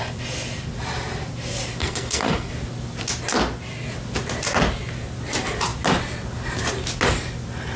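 Hambone hops: hands slapping the thighs and chest and feet landing on a wooden floor, in short sharp slaps and thuds coming about once a second, often in pairs.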